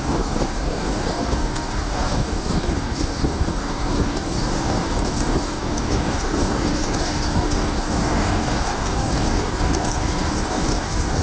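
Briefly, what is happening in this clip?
Motorcycle on the move, its engine, road noise and wind running steadily throughout.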